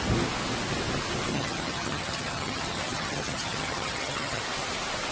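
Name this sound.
thunderstorm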